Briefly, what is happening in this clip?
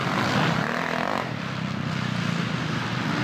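Enduro dirt bike engine revving hard as the bike rides past, its pitch rising and falling with the throttle.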